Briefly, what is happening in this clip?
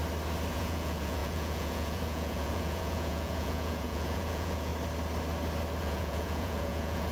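Log band sawmill running with a steady low hum and no change in level.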